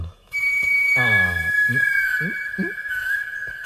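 Film soundtrack effect: a sudden, loud, high-pitched whistle-like tone begins about half a second in and holds steady over a hiss. A brief falling, voice-like cry sits under it around a second in.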